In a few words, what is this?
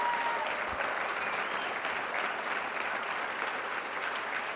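applause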